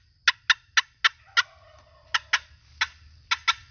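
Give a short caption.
Wooden long box turkey call patted paddle-on-rail to cut: about seventeen sharp, short clucks in uneven, quick groups, the cadence of a turkey's cutting.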